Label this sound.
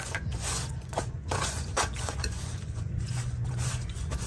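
metal tray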